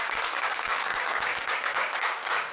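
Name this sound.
applause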